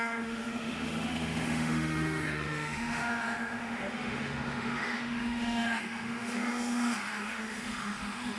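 Several small racing scooter and pit-bike engines running hard on the circuit, overlapping. Their pitch rises and falls as the riders open and close the throttle going past, over one engine note that holds steady.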